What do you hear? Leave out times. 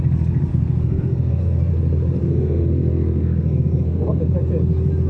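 Motorcycle engine idling steadily in neutral, with no revving, and faint voices now and then.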